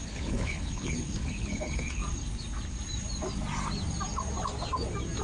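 Birds calling in short, scattered chirps over a steady high-pitched tone.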